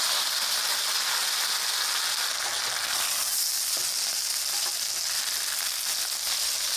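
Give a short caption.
Beef steak searing in a cast-iron skillet, its fat sizzling steadily.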